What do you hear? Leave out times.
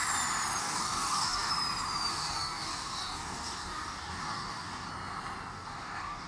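A Let 410's turboprop engine being shut down.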